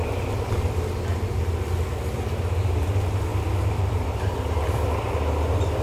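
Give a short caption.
Diesel-electric GEA-class locomotive hauling a passenger train out of the station.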